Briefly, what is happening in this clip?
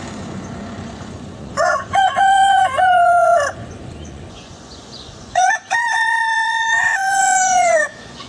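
Roosters crowing.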